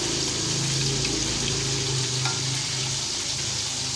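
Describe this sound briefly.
Battered food deep-frying in a wok of hot oil: a steady dense sizzle that eases off slightly as it goes on, with a few small pops.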